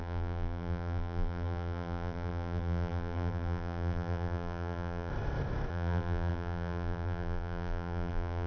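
Motorcycle engine running steadily while riding, with a loud rush of wind over the microphone.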